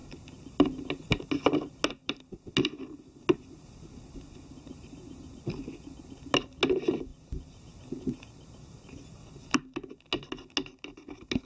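Plastic toy figures and doll clothes handled in a small wooden box: irregular clusters of light clicks, taps and knocks with some scraping and rustling.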